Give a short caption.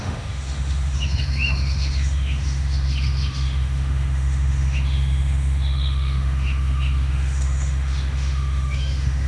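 Small birds chirping and trilling on and off throughout, over a steady low rumble.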